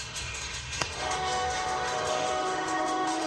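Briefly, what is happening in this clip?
An approaching NJ Transit train's horn sounds a chord of several notes: a short blast.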